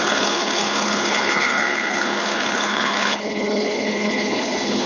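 Combination planer-thicknesser running, its cutter block surface-planing a wooden board fed across the bed. The cutting sound changes abruptly about three and a half seconds in, the hiss dropping away.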